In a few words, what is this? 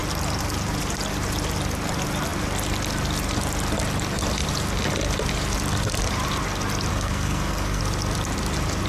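running water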